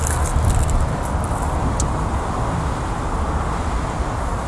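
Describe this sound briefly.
Steady low outdoor rumble.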